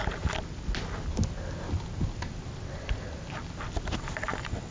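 A miniature pinscher puppy moving about: scattered light taps and scuffles, with a small cluster of sharper clicks near the end.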